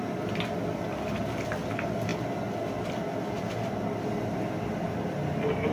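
Steady rushing roar of a gas burner on high flame under a large pot of heating water, with a few faint crinkles and splashes as chopped green chillies are tipped in from a plastic bag.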